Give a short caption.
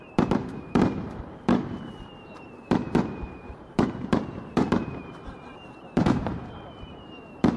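Starmine fireworks display.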